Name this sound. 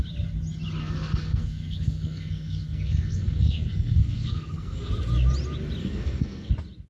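cow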